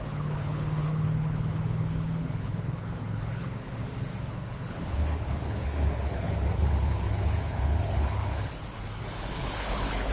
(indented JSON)
{
  "title": "Norient Office, Progr, Waisenhausplatz, Bern, Switzerland - construction site",
  "date": "2012-07-11 10:51:00",
  "description": "Construction site noises, machines, water, traffic at Kulturzentrum PROGR, just in front of the Norient Headquarters in Bern, Switzerland. Recorded on Zoom H4n by Michael Spahr (VJ Rhaps).",
  "latitude": "46.95",
  "longitude": "7.44",
  "altitude": "543",
  "timezone": "Europe/Zurich"
}